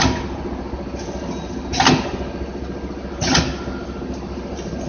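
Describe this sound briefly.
Automatic collar-type cup-filler pouch packing machine running.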